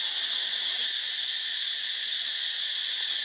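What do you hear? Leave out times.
Steady, shrill chorus of insects in the forest, one high, even drone.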